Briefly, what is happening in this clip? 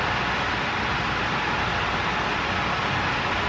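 Steady, even hiss of room noise with no distinct events.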